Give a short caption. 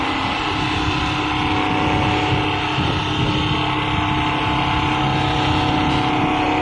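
Richpeace computerized single-needle quilting machine running as it stitches a quilt: a steady mechanical hum with a few held tones.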